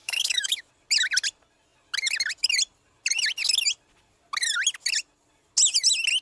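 Minnie Mouse voice sped up to double speed: high, squeaky, chipmunk-like chatter in about seven short bursts with brief pauses between, the last one longer.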